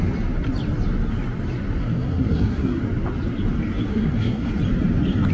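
Small birds chirping over and over in short, quick notes over a steady low rumble of street noise.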